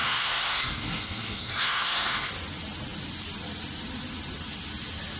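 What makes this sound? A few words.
hiss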